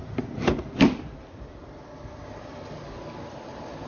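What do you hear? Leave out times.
Handling noise on a handheld camera: a handful of sharp knocks and bumps.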